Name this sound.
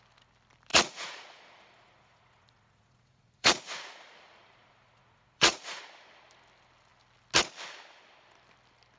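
gunshot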